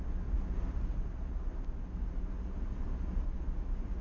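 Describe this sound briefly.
Steady low rumble of a car driving on the road, heard from inside the cabin: engine and tyre noise, with no change in pace.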